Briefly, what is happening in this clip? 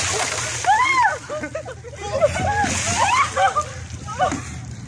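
Buckets of ice water being tipped over people's heads one after another, splashing and pouring onto them and the pavement. Voices cry out over the splashing.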